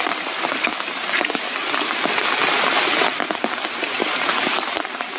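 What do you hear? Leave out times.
Steady rain falling on tree leaves, with many separate drops striking close by as sharp ticks over a constant hiss.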